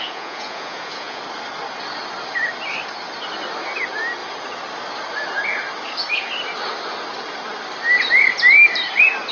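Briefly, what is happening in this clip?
Meadow ambience with birds singing.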